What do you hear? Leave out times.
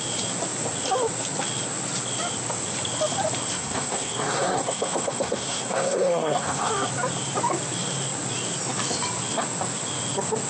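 Flock of domestic chickens, hens and roosters, clucking and calling on and off.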